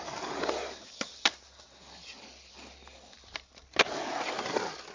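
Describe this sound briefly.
Skateboard urethane wheels rolling over the smooth concrete of a skate bowl, the rolling noise swelling and fading as the board carves up and down the transitions. Sharp clacks from the board and trucks striking the concrete and coping punctuate it.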